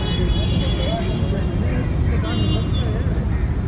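Street ambience: a steady rumble of traffic with people's voices talking in the background.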